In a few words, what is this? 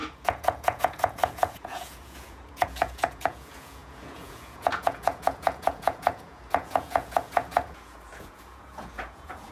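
knife chopping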